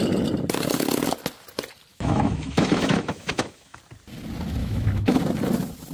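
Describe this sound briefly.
A run of short smashing and crushing sounds: thuds, crunching and breaking, in several separate bursts that each start and stop abruptly.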